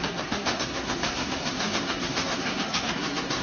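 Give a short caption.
Streamlined C38-class Pacific steam locomotive 3801 passing at speed with a train of heritage carriages.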